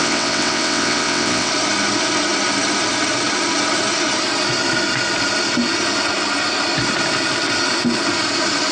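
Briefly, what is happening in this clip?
Electric drain-cleaning machine switched on and running steadily, its motor whining as the spinning cable works through a grease clog in the kitchen drain line, with a few sharp knocks along the way.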